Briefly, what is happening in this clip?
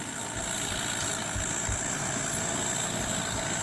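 Longtail boat's open-mounted engine running steadily as the boat motors past, driving its propeller on a long shaft.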